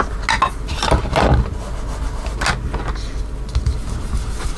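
Hard plastic clicks and clatter as a Distress Ink pad is opened and its case and lid are set down on the craft mat, the loudest about a second in. After that, a faint soft scrubbing as a blending brush works the ink onto card.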